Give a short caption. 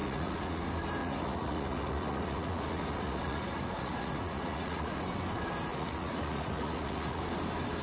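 Steady tyre and road noise with a low engine drone, heard inside the cabin of a Honda Civic FA1 (1.8-litre four-cylinder) cruising at highway speed, around 90 km/h.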